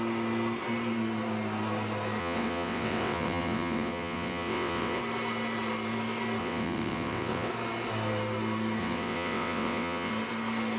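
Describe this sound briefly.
Kirby Ultimate G-Series Diamond Edition upright vacuum cleaner switched on: a click.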